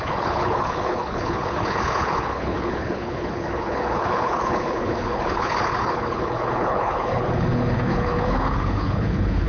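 Train passing over the level crossing: a steady rumble of wheels on the rails, with a deeper low rumble building up about three-quarters of the way through.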